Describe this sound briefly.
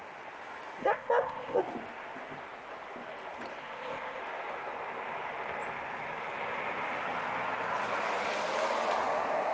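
Dogs play-fighting over a stick.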